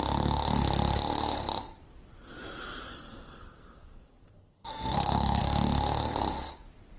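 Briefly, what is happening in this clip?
Shar Pei snoring in its sleep.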